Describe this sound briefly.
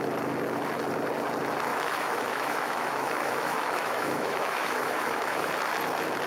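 Motorcycle engine running steadily at cruising speed, under a heavy rush of wind and road noise on the microphone.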